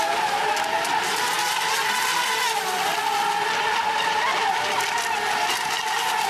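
Several electric radio-controlled racing model boats running at speed, their motors whining at several pitches that rise and fall as the boats throttle through turns, over a steady hiss.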